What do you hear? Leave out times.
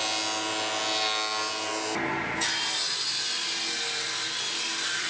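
Table saw running and ripping strips off a wooden board, a steady motor drone under the noise of the cut.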